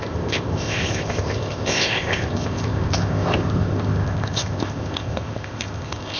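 Close-miked mouth sounds of people biting and chewing chicken drumsticks: wet smacking and small clicks, with a few short hissy sucking or slurping sounds.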